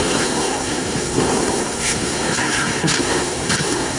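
A short wooden-handled hoe chops into damp clay soil twice near the end, two short sharp thuds. Under them runs a faint steady buzz.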